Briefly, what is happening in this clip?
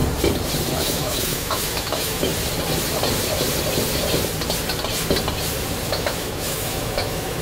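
Shrimp frying in a hot wok, with a metal ladle scraping and clicking against the pan as it stirs.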